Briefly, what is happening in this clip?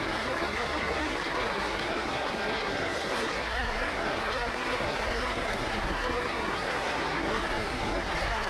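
River water flowing and rushing steadily, an even hiss of moving water with a low rumble underneath that swells and fades.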